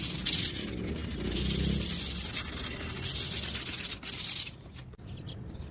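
Sandpaper rubbed by hand over a putty-filled, primed wooden cabinet door: a scratchy hiss that rises and falls with the strokes, smoothing the filler before finishing. It cuts off abruptly near the end, leaving a quieter stretch with faint ticks.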